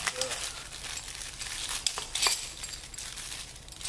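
Thin plastic packaging crinkling and rustling as it is handled and pulled off a metal box spanner, with a few sharp clicks along the way.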